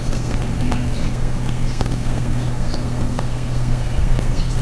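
Steady low electrical hum under a hiss of static, with a few scattered faint clicks and crackles, from a faulty computer recording setup.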